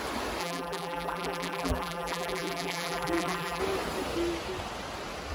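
Steady rushing of a small river flowing in its channel during a snow shower. A single sharp tick comes about one and a half seconds in, a few faint short low hoots follow a little past the middle, and low thumps on the microphone begin near the end.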